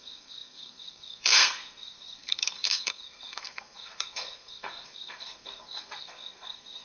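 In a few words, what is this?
air rifle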